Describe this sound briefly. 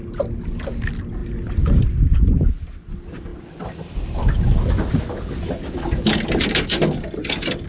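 Water slapping and lapping against a small boat's hull.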